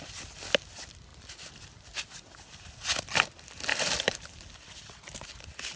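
Dry reed stalks and plastic litter crackling and crinkling under shifting feet and hands, in scattered short crackles with a denser cluster about three to four seconds in.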